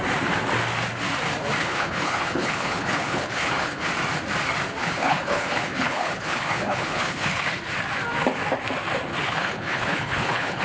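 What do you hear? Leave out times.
Steel pot of sheer yakh being turned by hand in its bed of crushed ice, giving a steady grinding, rubbing scrape of metal against ice as the milk mix freezes against the pot's sides.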